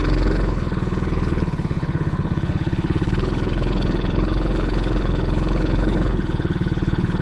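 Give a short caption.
Small ATV engine running under way on a dirt trail, heard from the rider's seat; the engine note rises and falls several times as the throttle is opened and eased.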